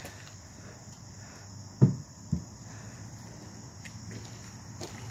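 The two wooden stave doors of a whiskey barrel cabinet being shut, two dull thuds about half a second apart. Under them, a steady high-pitched chirring of insects.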